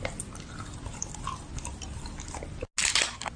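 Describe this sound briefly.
Close-miked biting, crunching and chewing of sweets, among them a piece of chocolate, in a run of short clips broken by brief silent cuts.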